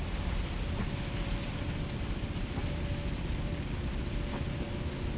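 Steady drone of a truck's engine and tyres on a wet motorway, heard inside the cab, with a faint steady whine joining about a second in.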